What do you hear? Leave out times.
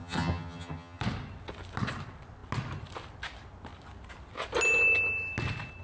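Basketball dribbled on a concrete court.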